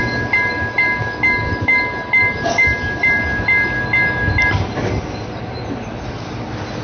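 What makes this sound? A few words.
crossing bell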